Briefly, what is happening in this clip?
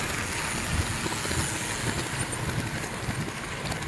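American Flyer S-gauge toy trains running on tinplate track: a steady rumble and rattle of wheels and motor.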